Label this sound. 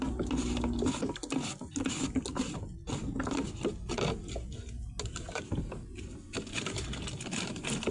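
hands handling gear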